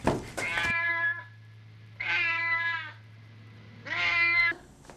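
A domestic cat meowing three times, each meow a separate drawn-out call of about half a second to a second.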